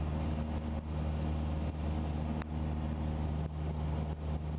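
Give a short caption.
Cessna 172 Skyhawk's single piston engine and propeller running steadily in flight, heard from inside the cabin: an even, low drone with several steady tones.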